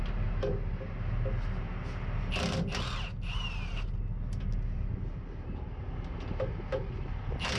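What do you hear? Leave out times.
Truck engine idling with a steady low rumble.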